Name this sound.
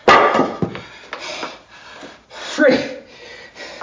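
breathing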